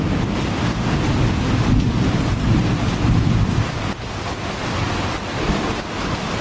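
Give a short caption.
Heavy rain pouring steadily.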